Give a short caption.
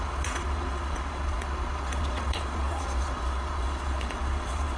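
Fingernails and fingers work at a small plastic earbud charging case, giving a few short sharp clicks and faint scratchy handling noises over a steady low hum.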